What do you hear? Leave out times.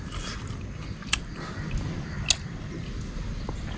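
A person chewing food close to the microphone, with a few sharp, crisp crunches.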